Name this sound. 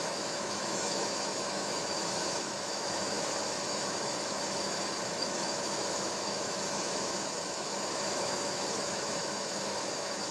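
hum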